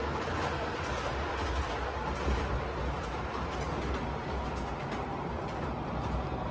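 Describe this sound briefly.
O gauge model subway train running on the layout's track: steady rolling noise with a run of regular clicks from the wheels over rail joints.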